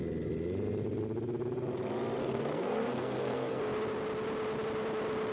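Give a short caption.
Turbocharged Pro Street drag-racing motorcycles. First a pair running away down the strip with falling pitch.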